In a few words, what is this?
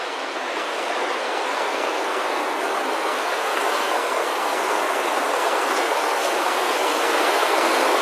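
starling flock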